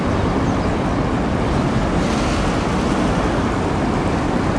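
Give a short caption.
A container ship under way.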